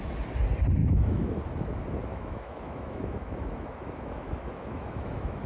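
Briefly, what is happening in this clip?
Wind buffeting the microphone in uneven gusts, a low rumbling roar that surges and drops.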